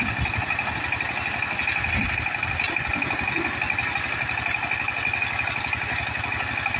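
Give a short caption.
Single-cylinder diesel engine of a two-wheel power tiller starting: a few slow, uneven thumps.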